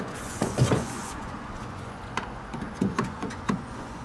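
Tesla Supercharger connector handled: a cluster of knocks as it comes off the post about a second in, then a few sharp plastic clicks and taps as it is pushed into the Model S charge port near the end.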